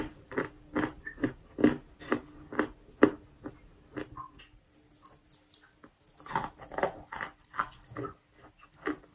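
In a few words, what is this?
chewing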